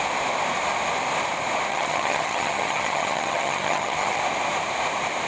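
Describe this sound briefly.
Steady, loud roar of a waterfall in high water, close to the microphone, unbroken throughout.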